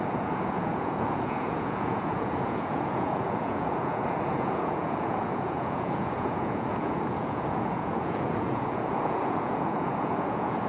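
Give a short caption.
Large car ferry Azalea's machinery running steadily as she pulls away from the quay, with water churning along her hull.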